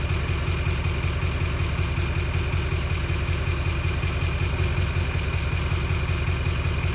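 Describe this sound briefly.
LML Duramax 6.6 L V8 turbodiesel starting just after a fuel filter change.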